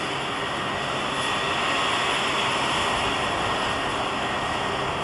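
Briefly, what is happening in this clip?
Jet aircraft engines running.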